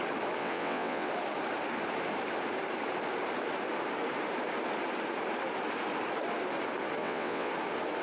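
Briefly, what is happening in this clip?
River water rushing steadily over shallow rapids and riffles.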